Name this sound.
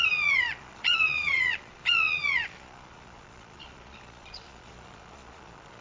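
bird of prey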